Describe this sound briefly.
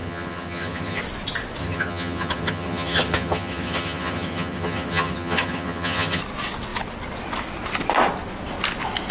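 Stiff cardstock being handled and folded by hand: scattered short rustles with a few sharp taps and clicks, the sharpest clustered late on.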